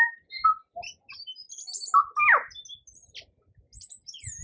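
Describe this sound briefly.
Tui singing.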